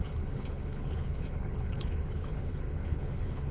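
A wet smack of lips as fingers are licked clean right at the start, then quiet chewing over a steady low hum inside the car.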